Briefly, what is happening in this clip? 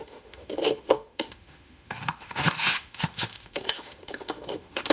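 A cardboard food box being torn open and handled, and frozen breaded crispy pancakes laid on the ridged plate of an electric contact grill.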